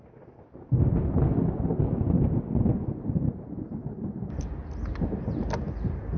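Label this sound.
rumble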